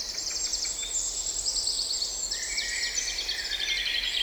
Soundscapes > Nature
5am Dawn Chorus in the Forest (Bedgebury Forest)
📍 Bedgebury Pinetum & Forest, England 12.05.2025 5am Recorded using a pair of DPA 4060s on Zoom F6
birdsong, dawn-chorus, field-recording, long, morning, nature, spring